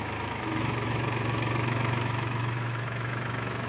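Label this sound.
tractor engine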